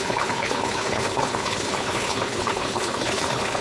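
Pig feet in a pan of water at a rolling boil: faint, steady bubbling with scattered small pops.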